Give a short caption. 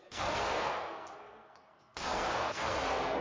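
Glock 19 9mm pistol fired in single shots at an indoor range.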